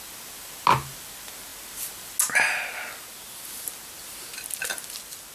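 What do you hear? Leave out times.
Tableware being handled.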